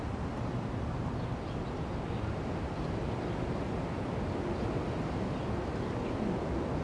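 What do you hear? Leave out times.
Steady outdoor background noise: an even low rumble with hiss, with no distinct events.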